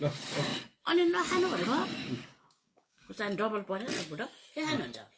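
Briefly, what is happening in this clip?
Metal cutlery clinking and scraping against ceramic plates and bowls during a meal.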